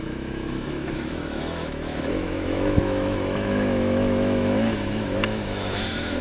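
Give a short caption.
Enduro motorcycle engine revving up and down on a muddy woodland trail.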